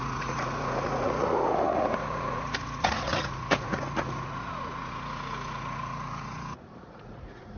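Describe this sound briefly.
Skateboards rolling on concrete, with the sharp clacks of boards popping and landing several times across a few separate clips. In the first part a steady high whine runs under the rolling and stops abruptly at a cut.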